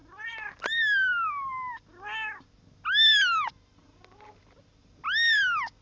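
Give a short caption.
A very young black kitten crying for its mother.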